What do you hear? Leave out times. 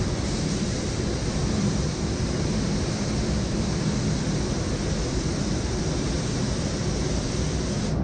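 Paint spray gun hissing as a bumper is sprayed, over the steady rumble of the spray booth's ventilation.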